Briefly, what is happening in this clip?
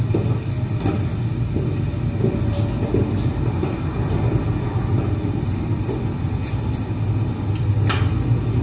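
A steady low rumble.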